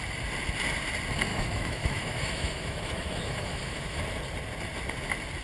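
Water rushing and splashing along the hull of a 470 sailing dinghy moving fast, with spray thrown up at the bow, under a steady low rumble of wind on the microphone. A few short splashes or knocks stand out from the steady rush.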